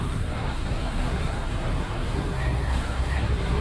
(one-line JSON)
{"title": "Zhongzheng Rd., Hukou Township - Walking on the road", "date": "2017-01-18 11:32:00", "description": "Walking on the road, Through the market, Traffic sound", "latitude": "24.90", "longitude": "121.05", "altitude": "87", "timezone": "Asia/Taipei"}